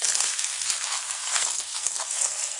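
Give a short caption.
Foil-lined trading-card pack wrapper being torn open and crinkled by hand.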